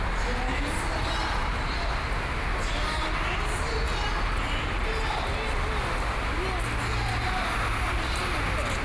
Walking on the road, Traffic Noise, Jogging game, Binaural recordings, ( Keep the volume slightly larger opening )Zoom H4n+ Soundman OKM II
Taipei City, Taiwan, 15 February